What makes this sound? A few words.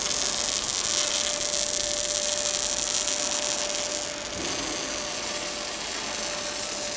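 welding arc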